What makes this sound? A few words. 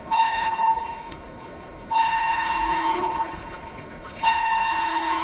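train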